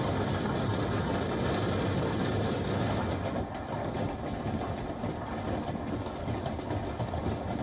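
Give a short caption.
Hailstones and heavy rain falling hard, a dense continuous clatter of impacts.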